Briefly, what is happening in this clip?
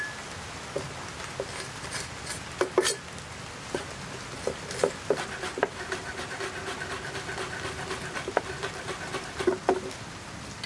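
Egg yolk and oil being whisked into a thick mayonnaise in a bowl.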